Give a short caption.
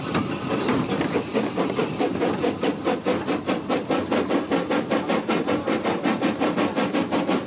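Tanfield Railway's No. 2 steam locomotive on the move, heard from just behind the engine: a steady hiss of steam and running noise.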